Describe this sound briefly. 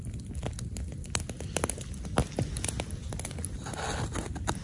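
Wood campfire crackling, with irregular sharp pops.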